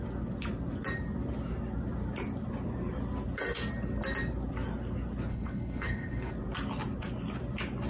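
Metal spoon clinking and scraping against a ceramic bowl of cereal and milk: a scattering of light, irregular clicks, the loudest about three seconds in.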